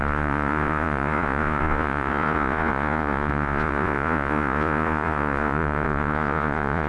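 Steady city street ambience: a constant rumble of distant traffic.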